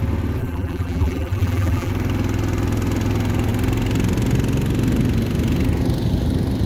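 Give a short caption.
Small single-cylinder engine of a Snowdog motorized tow unit, running steadily as it pulls two sleds over snow.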